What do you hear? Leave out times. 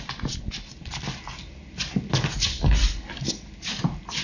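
Shoes stepping, stamping and scuffing on a wooden parquet floor in quick, irregular footwork steps, with an occasional sole squeak.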